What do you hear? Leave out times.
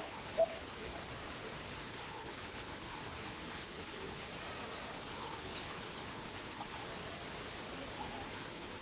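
Rainforest ambience dominated by close insect stridulation.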